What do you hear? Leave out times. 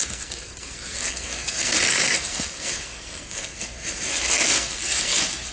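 A Shih Tzu tearing and crumpling a sheet of white paper with her mouth.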